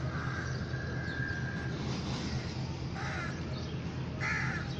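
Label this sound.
crow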